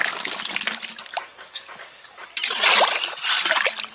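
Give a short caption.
Potatoes splashing into water in an aluminium pot.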